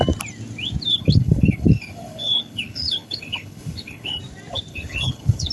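Small birds chirping and twittering in quick, short calls throughout. A few louder low thumps come about one and a half seconds in.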